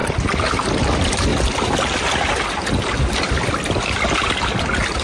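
Gusty wind buffeting the microphone, over a steady hiss of rain and rushing river water.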